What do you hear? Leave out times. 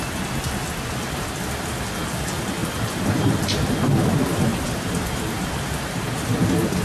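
Steady rain falling.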